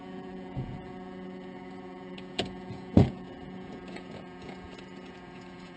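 Steady low hum inside a parked Cessna 172 cockpit with the engine stopped, and two knocks about two and a half and three seconds in as a headset is set down on the glareshield.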